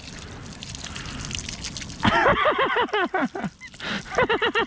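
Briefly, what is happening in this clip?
Water trickling and dripping.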